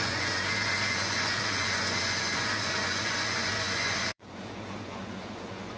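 Panasonic mixer grinder motor running at speed as it blends fruit and milk: a loud steady whir with a high whine. It cuts off sharply about four seconds in, leaving a quieter steady hum.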